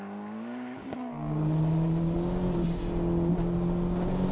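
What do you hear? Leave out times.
Turbocharged engine of a modified classic Mini on the move.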